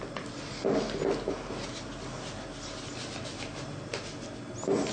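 A fork stirring cornmeal into warm water in a glass mixing bowl, with sharp knocks against the bowl: two about a second in and a third near the end.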